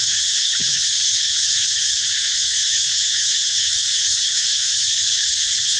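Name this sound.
insects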